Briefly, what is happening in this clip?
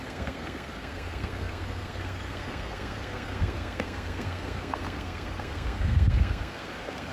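Steady rush of a small creek running beside the trail. The Jeep Gladiator's engine hums faintly underneath as it crawls.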